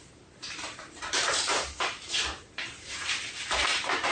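Scissors snipping through folded paper, a string of short, irregular cuts with some paper rustling, starting about half a second in.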